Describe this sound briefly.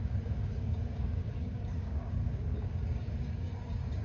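Freight train running, a steady low rumble without a break.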